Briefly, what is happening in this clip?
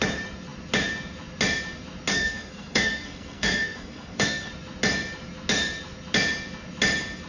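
Hand hammer striking a hot 1075/15N20 Damascus steel billet on the anvil.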